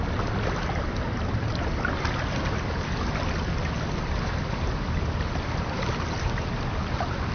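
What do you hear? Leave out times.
Steady rushing of a river's current flowing over shallow flat rocks, with a low rumble underneath.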